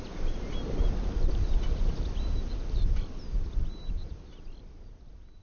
Otterburn Artillery Range - guns and skylarks
At archaeological site, overlooking valley with munitions storage bunkers. Davyshiel Commons and BSA site.